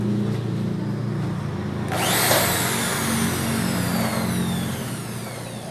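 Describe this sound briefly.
Handheld electric power drill run in bursts: its pitch rises sharply each time it spins up. After the first burst it winds down slowly, and in the last stretch it is pulsed with short squeezes of the trigger.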